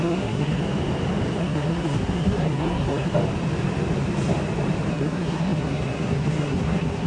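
Interior of an R142 New York subway car: a steady low rumble of the train, with a thin, steady high whine above it.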